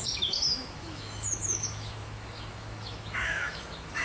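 Small birds chirping and trilling in quick high notes, then two short hoarse caws from a crow near the end.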